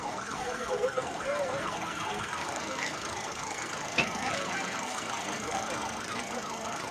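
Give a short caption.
Emergency-vehicle siren sounding a fast yelp.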